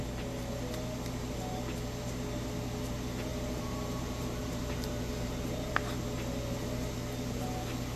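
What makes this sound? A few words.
knife chopping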